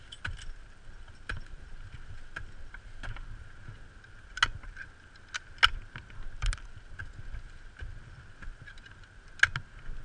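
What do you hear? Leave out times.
Ice axes striking cold, brittle waterfall ice: a long run of irregular sharp knocks and impacts as the tools swing in one after another, over a steady faint high hum.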